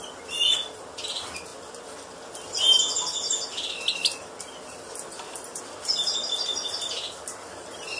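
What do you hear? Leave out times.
European goldfinches at the nest.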